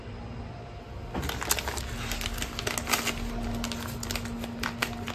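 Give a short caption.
The metallized plastic wrapper of a packet of Bauducco guava-filled cookies crinkling as hands work it open and pull out a cookie.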